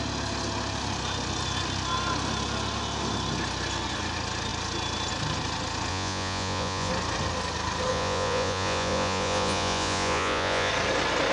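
Tractor's diesel engine running steadily as it pulls a loaded soil trolley, getting a little louder in the second half.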